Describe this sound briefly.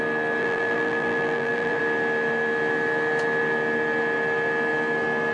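Airbus A320's IAE V2500 turbofan engines heard from inside the cabin in the climb after takeoff: a steady drone with a strong hum and a higher whine, both held at a constant pitch.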